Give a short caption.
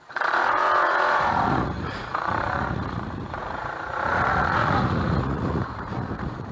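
Tuned Gilera DNA 180 scooter engine pulling under the rider.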